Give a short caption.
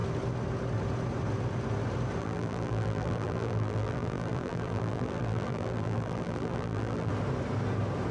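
Nissan Fairlady Z32's V6 engine idling steadily after starting up from winter storage.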